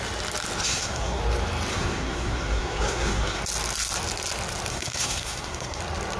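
Crisp, flaky crust of a sugar-dusted cruffin made from croissant dough crackling as it is torn apart by hand. A few faint crackles come about half a second in, and the loudest, sharpest crackles come in the middle.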